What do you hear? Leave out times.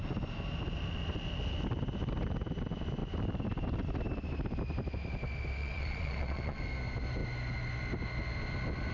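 Triumph Tiger XCx adventure motorcycle's three-cylinder engine running steadily under way, heard from a camera on the bike.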